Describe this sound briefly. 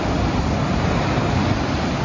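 Ocean surf breaking on a beach, a continuous rushing wash that swells and eases, with wind buffeting the microphone.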